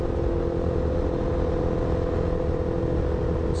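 Sportbike engine running at a steady, unchanging pitch while cruising, with a constant rush of wind noise on the microphone.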